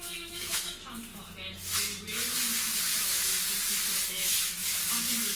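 Plastic devilling float, a screw tip just proud of its face, rubbing up fresh sand and cement render: a steady scratchy rasp from about one and a half seconds in. The float compresses the render and scratches a key into it ready for a skim coat.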